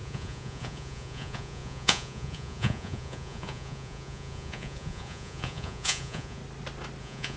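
Scattered light clicks and taps of a track-light head being fitted and locked into a ceiling track rail, with two sharper clicks about two and six seconds in, over a steady low hum.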